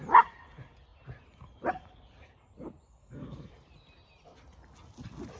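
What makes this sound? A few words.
dog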